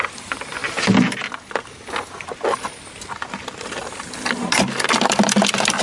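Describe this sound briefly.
Irregular hard knocks and clatter of freshwater crayfish (koura) being handled and dropped into a plastic chilly bin against hard plastic ice packs.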